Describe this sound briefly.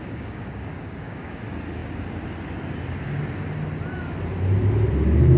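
Street traffic: a motor vehicle passes close.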